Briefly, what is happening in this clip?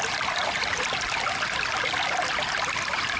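Shallow stream water trickling steadily over rocks, a fairly quiet, even babble.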